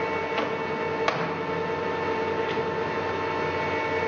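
Kingston HD series engine lathe running, a steady whine from its geared drive. A sharp click comes about a second in, with fainter clicks shortly before and after.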